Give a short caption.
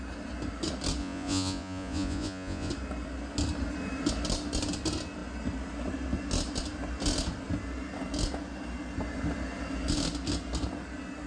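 Kenwood electric hand mixer running steadily with two whisk beaters churning through shredded cooked chicken in a stainless steel bowl. Frequent sharp, irregular clicks sound as the beaters knock against the metal bowl.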